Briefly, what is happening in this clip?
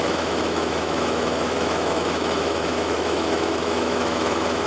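Light aircraft engine and propeller running steadily at takeoff power, heard from inside the cabin through the takeoff roll and lift-off.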